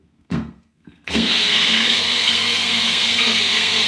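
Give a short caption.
Small personal bullet-style blender.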